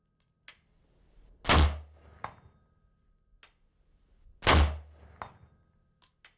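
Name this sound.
rifle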